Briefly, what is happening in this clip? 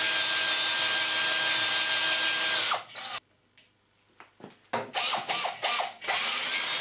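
DeWalt drill running at low speed, driving a 1-inch Starrett carbide-tipped hole saw through 2 mm wall 316 stainless steel: a steady motor whine with the cut's grinding.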